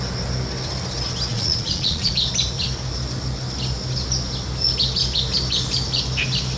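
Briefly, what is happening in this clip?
Birds chirping in short scattered calls.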